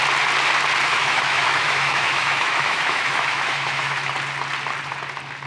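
Large arena crowd of graduates applauding, a sustained round of clapping that gradually dies down over the last couple of seconds.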